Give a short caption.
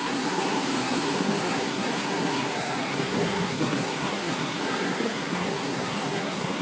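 Ocean surf breaking and washing up the shore, a steady rushing.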